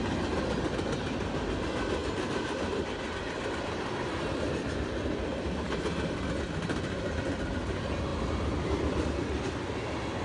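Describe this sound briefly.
Freight cars of a Norfolk Southern mixed freight train rolling past close by: a loud, steady rumble with the wheels clattering over the rail joints.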